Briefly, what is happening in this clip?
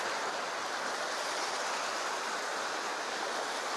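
Ocean surf: a steady wash of waves on the shore, with louder breakers several times.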